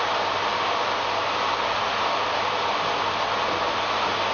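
Small electric pump running steadily with a low mains hum and a rush of liquid, circulating an acid rinse through a stainless fermenter to clean it.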